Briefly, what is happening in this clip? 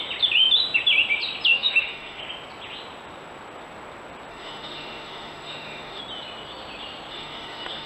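Small wild songbirds chirping and calling over a steady background hiss.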